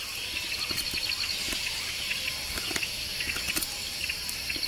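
Night insects: a steady high hiss, with a fast, evenly pulsing insect trill starting about half a second in and stopping near the end, and a few faint ticks.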